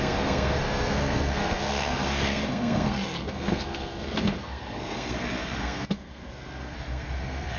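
Race UTV's engine running hard, heard from inside the cab, then the machine rolls over: about three seconds in the steady engine note breaks up amid a series of knocks, with a sharp crack about six seconds in.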